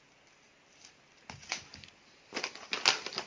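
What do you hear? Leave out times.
Plastic food packaging being handled.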